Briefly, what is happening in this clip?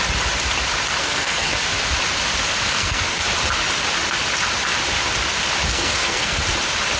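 Heavy rain falling steadily on a concrete terrace: a dense, even hiss of drops with scattered individual patters, and a few low rumbling swells that come and go.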